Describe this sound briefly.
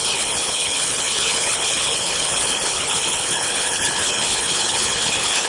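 Band sawmill blade cutting lengthwise through a teak log, a steady loud hissing saw noise over the running machine.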